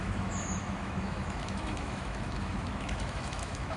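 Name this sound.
bird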